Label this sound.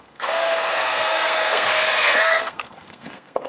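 power drill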